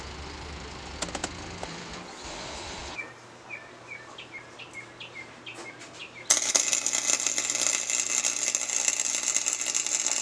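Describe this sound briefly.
Metal clinking as steel engine timing chains and gears are handled.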